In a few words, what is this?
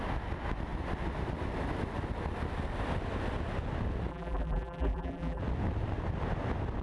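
car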